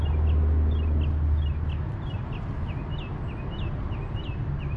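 A bird chirping over and over, short high notes about three a second, over a steady low hum that is loudest in the first second and a half.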